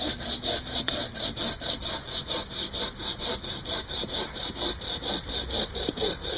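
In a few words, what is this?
hand saw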